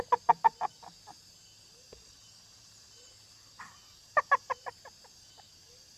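A person laughing in short, quick bursts: a bout of about six 'ha's at the start, then a second, shorter bout about four seconds in.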